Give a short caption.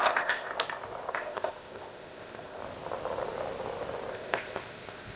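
Many marbles rolling and clattering down a wooden marble run track.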